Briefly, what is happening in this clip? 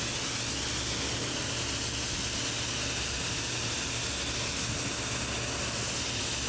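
A low steady hum.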